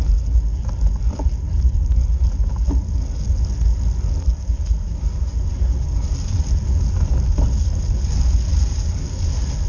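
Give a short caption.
Wind buffeting an action camera's microphone on a road bike climbing at cycling speed, a steady low rumble.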